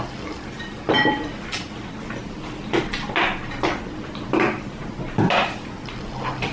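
Cutlery clinking and knocking on china plates during a meal: a series of about seven short clinks, the first about a second in ringing briefly.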